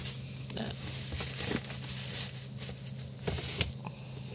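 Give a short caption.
Plastic produce bags rustling and crinkling as a hand rummages through a refrigerator crisper drawer, with scattered light clicks and knocks. A steady low hum runs underneath.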